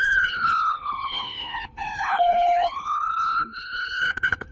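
Police car siren wailing loudly. Its pitch falls slowly for about two and a half seconds, holds low for a moment, then climbs back up, and it breaks off briefly near the end.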